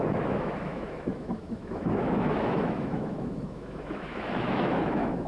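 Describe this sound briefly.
Sea waves breaking and washing up a pebble beach.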